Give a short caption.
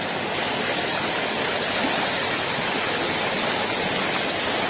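Shallow river water rushing over boulders in small white-water rapids, a steady, even rush.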